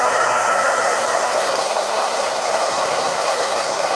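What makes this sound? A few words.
hair dryer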